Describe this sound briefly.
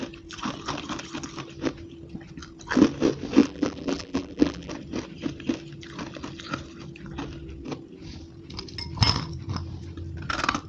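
Fluffy frozen ice chunks being bitten and chewed, crisp crunching in repeated rapid bursts with short pauses between bites, the audio sped up to double speed. A faint steady hum runs underneath.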